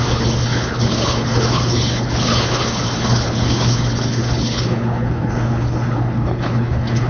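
Otis hydraulic elevator's doors sliding slowly closed, a soft rubbing sound over a steady low hum.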